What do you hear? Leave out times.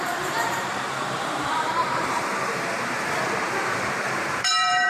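Hindu temple bells struck by hand.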